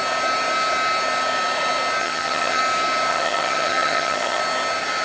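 Handheld craft heat tool blowing steadily, a rush of air with a constant high whine, drying paint on a sketchbook page.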